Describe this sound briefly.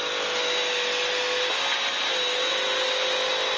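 Bissell CrossWave Advanced wet-dry floor cleaner running steadily: suction motor and spinning brush roll making a loud, even hum with a high whine as it picks up a spill of cornflakes and milk from a hard floor.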